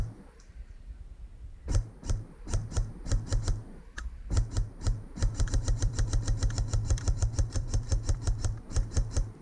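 Airsoft rifle firing fast strings of shots, each shot a sharp crack over a short mechanical whir, with brief pauses between strings and the longest, quickest run near the end.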